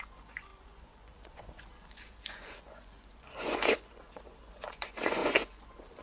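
Stir-fried ramen noodles slurped noisily into the mouth in two long pulls, about three and a half and five seconds in, with soft chewing and small mouth clicks between them.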